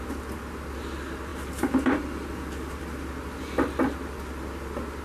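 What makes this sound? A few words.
canvas panel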